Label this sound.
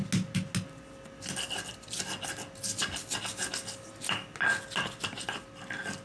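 mortar and pestle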